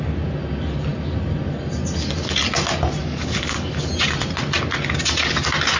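Paper pages of a picture book being handled and turned: a scatter of faint rustles and small clicks starting about two seconds in.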